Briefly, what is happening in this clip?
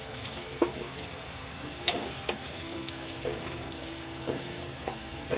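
Vegetables sizzling in a hot nonstick wok while a wooden spatula stirs them, with scattered knocks and scrapes of the spatula against the pan.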